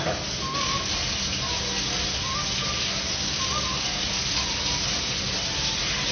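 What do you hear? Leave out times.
Tap water running into a stainless-steel sink as dishes are washed, a steady hiss.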